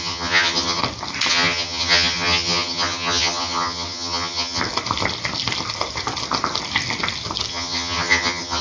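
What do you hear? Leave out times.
A batter fritter shallow-frying in hot oil in a pan, with a steady crackling sizzle.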